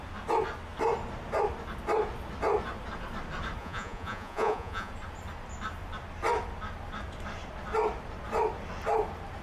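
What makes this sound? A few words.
dog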